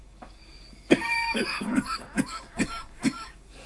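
A man's coughing fit: about six short coughs in quick succession, starting about a second in.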